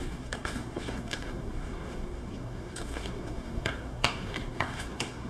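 Chicken thighs being turned over by a gloved hand in a disposable aluminium foil pan: scattered light ticks and crinkles of the thin foil and the glove, with a run of sharper ticks a little past halfway.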